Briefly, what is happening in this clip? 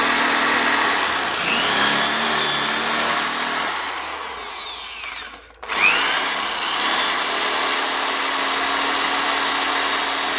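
Electric hand drill boring into a motorcycle's gear shift lever, running in long stretches with its motor winding up at each start.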